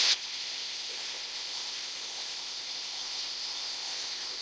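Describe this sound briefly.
Heavy rain hissing steadily, with the tyres of passing cars swooshing through standing water on the road.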